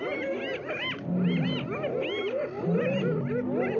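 A pack of spotted hyenas calling all at once while mobbing lions: a dense tangle of many overlapping short cries that rise and fall in pitch. Short, low, steady calls break through it about one and a half seconds in and again about three seconds in.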